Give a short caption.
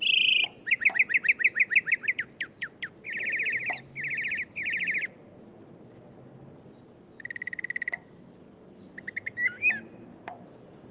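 Northern mockingbird singing a long run of varied phrases, each a quick series of repeated notes.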